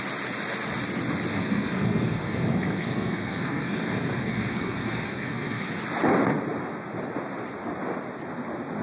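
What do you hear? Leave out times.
Heavy rain pouring down steadily during a thunderstorm.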